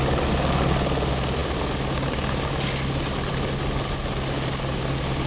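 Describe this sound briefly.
Helicopter rotor and engine running steadily at a hover.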